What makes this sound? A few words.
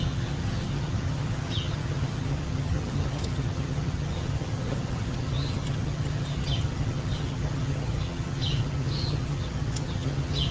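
bird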